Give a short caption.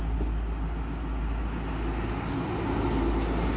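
CNR CKD8H diesel-electric locomotive and its passenger coaches arriving at a station.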